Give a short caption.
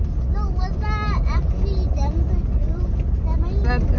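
Steady low rumble of a car driving, heard from inside the cabin, with people talking over it now and then.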